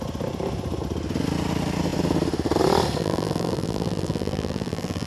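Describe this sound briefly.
Dirt bike engine running under way, its revs rising and falling with the throttle.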